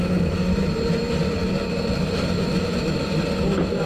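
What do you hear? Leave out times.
Boat's outboard engine running steadily with a low drone.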